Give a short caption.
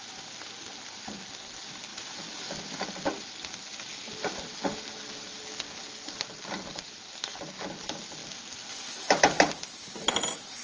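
Diced chicken, onion and orange pepper sizzling in oil in a frying pan on high heat, stirred and scraped with a silicone spatula.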